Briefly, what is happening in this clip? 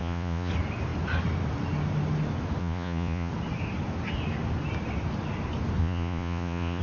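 Two puppies play-fighting, giving short scattered yips and grunts over a steady low background noise.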